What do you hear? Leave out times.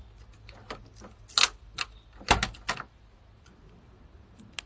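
Car door hardware being worked: the chrome push-button door handle and latch of a 1965 car clicking and clunking several times.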